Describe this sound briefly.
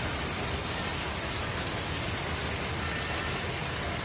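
Maize combine harvester running under load while threshing and unloading shelled corn through its auger spout into a tractor trailer. The engine and machinery make a loud, steady, even rush throughout.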